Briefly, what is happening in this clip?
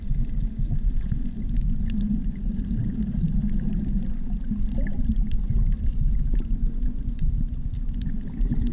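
Underwater sound picked up by a GoPro sealed in its waterproof housing: a steady, muffled low rumble of moving water with scattered faint clicks throughout.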